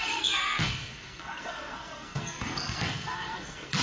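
A volleyball being hit three times in a rally, sharp smacks roughly a second and a half apart: a serve, then a pass, then a set or attack at the net. Players' voices are heard around the hits.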